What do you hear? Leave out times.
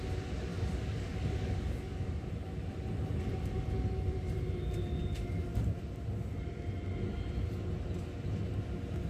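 Lille metro VAL rubber-tyred automated train running, heard from inside the car: a steady rumble of the tyres on the concrete track with a steady humming tone over it.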